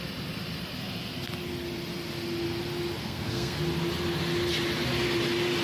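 Electric motor of a stainless-steel fruit and vegetable brushing machine running: a steady hum with a held tone, growing louder over the last couple of seconds. A single sharp click about one and a half seconds in.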